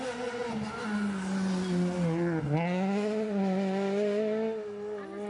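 Rally car's engine running hard as the car approaches and passes. Its engine note dips sharply about halfway through, then climbs again and holds as the car pulls away.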